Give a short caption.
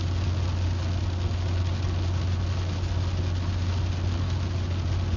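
Inside a car driving in the rain: a steady low rumble of the car and its tyres on the wet road, with rain hissing on the bodywork and windshield.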